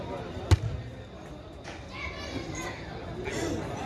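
A football struck by a footvolley player: one sharp thud about a second in, the loudest sound, and a fainter hit near the middle, over the talk and calls of spectators.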